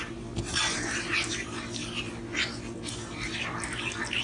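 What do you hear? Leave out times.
Wooden spoon stirring a thick butter-and-flour roux in a nonstick frying pan: soft, irregular wet scraping and squelching.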